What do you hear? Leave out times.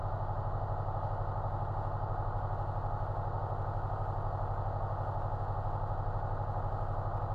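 Carburetted piston engine of a small single-engine aircraft running steadily at idle on the ground, a constant drone heard from inside the cockpit.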